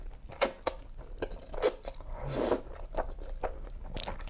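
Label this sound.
noodle slurping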